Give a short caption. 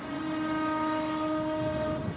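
Indian Railways express train passing.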